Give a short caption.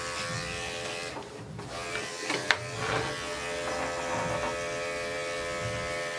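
Corded electric dog grooming clipper running with a steady buzzing hum as it trims fur on and between a dog's paw pads.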